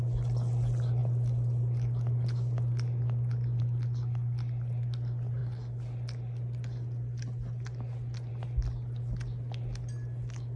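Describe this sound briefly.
A dog licking and nibbling another dog's head in grooming: a run of small wet licking and mouthing clicks, over a steady low hum.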